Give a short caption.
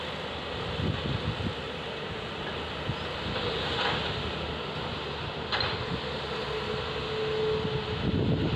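Heavy diesel engines of Volvo 460 mining tippers and excavators running, with a steady drone and a faint whine that comes and goes. Gusts of wind buffet the microphone throughout.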